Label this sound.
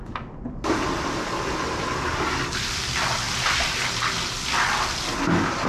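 running water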